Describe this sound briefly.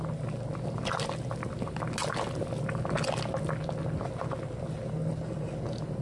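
Pot of chicken and ginseng rice porridge (lugaw) boiling, nearly cooked: bubbling broth with scattered pops and clicks.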